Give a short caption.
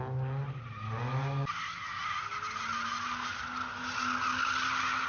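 A car drifting in circles, its engine revving up and down at high rpm while its tyres squeal in long screeches.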